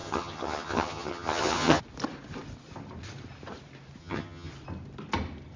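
Water splashing and churning from a swimmer's kicking feet, cutting off abruptly about two seconds in. After that come a few light, scattered knocks.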